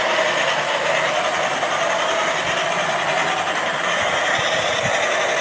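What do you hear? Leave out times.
00 gauge model train running along outdoor track, a steady rolling noise with a few faint ticks.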